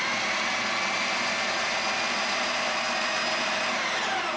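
Breville food processor motor running at speed, its blades puréeing softened vegetables in stock: a steady whine that sinks in pitch as the motor winds down near the end.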